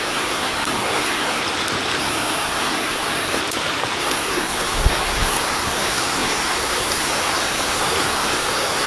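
Pork ribs grilling over a charcoal fire: a few sharp crackles over a faint steady hiss, the loudest crackle about three seconds in.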